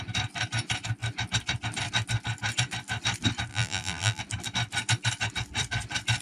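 Coil winding machine clicking rapidly and evenly, about seven clicks a second, as a transformer's secondary winding of copper wire is unwound off the bobbin on its spindle and its mechanical turn counter counts the turns.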